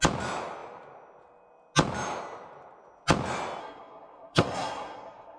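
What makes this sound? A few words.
handgun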